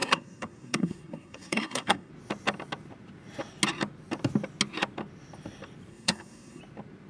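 Ratcheting wrench clicking in short irregular runs as it is worked back and forth, loosening a tight car seat-rail bolt.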